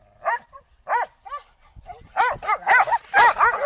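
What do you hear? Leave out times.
Several dogs barking in a dominance squabble: sharp single barks.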